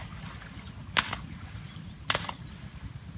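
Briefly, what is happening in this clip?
A series of seven sharp, brief knocks or clicks.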